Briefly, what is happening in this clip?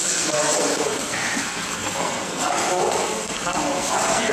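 Indistinct voices talking in a large, echoing room.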